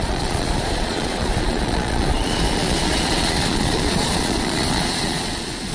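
Sea surf washing up a sandy beach, a steady rushing noise that swells as a wave breaks about halfway through, then fades away near the end.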